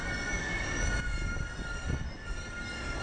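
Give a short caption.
Amtrak Silver Star's stainless-steel passenger cars rolling past close by, the wheels rumbling on the rails. High, wavering squeals ride over the rumble.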